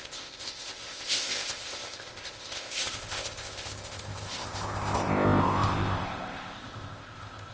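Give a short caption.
Road traffic: several vehicles pass close by one after another, each swelling up and fading away.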